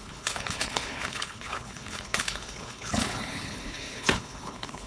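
Trading cards and a thick plastic card sleeve being handled, crinkling and rustling, with a few sharp clicks. The loudest comes about three seconds in and again a second later.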